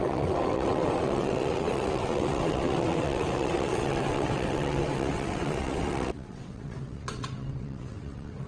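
Train running through the underground station platform, a loud steady rumble that slowly fades. About two-thirds of the way through it cuts off abruptly, leaving a much quieter steady hum with a few short clicks.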